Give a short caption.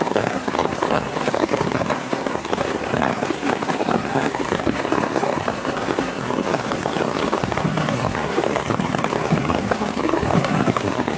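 Steady rain falling and pattering on the station platform and track.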